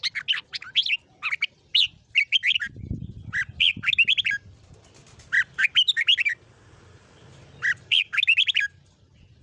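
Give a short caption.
Red-whiskered bulbul singing.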